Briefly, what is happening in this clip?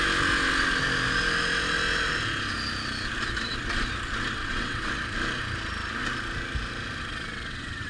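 ATV engine running along a trail at varying throttle.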